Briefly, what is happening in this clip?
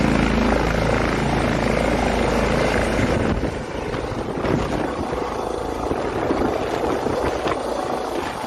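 Air ambulance helicopter lifting off and climbing away overhead: loud rotor and turbine noise.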